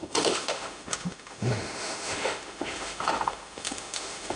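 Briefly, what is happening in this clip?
Electric angle grinder with an abrasive disc grinding a rough cut metal edge smooth.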